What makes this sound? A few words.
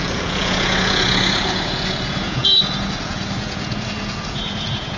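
road traffic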